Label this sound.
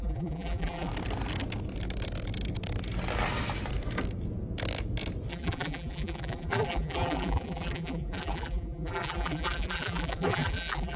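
hum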